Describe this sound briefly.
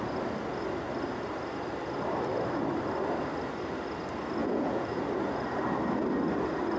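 Jet airliner's engines rumbling as it passes.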